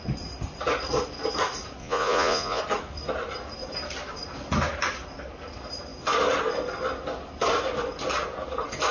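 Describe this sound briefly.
Plastic ball rattling and rolling in the tracks of a tiered plastic track-ball cat toy as a kitten bats at it, with several sudden clacks.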